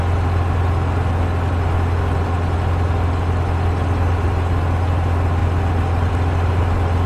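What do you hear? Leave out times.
Inside the cabin of a 1972 Volkswagen Super Beetle cruising steadily on the highway: the air-cooled flat-four engine's steady low drone mixed with road noise.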